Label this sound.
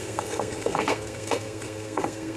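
knife on pan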